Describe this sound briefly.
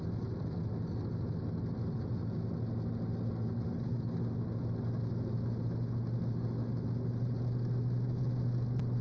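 A vehicle's engine running steadily as it drives along a dirt road, heard from inside the cabin, with steady road and tyre noise underneath.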